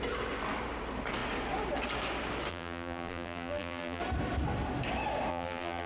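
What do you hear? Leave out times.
Ice hockey game sound in an arena: spectators' voices calling out and chatting, with sharp knocks of sticks and puck against the ice and boards.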